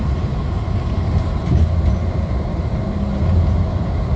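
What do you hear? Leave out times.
Steady low road and engine rumble heard inside a moving Greyhound coach at speed.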